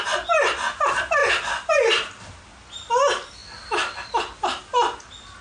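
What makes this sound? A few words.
laughter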